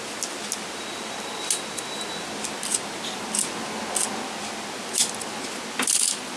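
Scattered small, sharp clicks and ticks as fingers handle an Olympus OM20 SLR's Zuiko 50 mm f/1.8 lens, at irregular spacing, with a quick cluster of clicks about five and a half seconds in.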